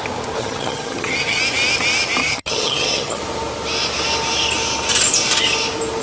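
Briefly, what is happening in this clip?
Small woodland songbirds calling.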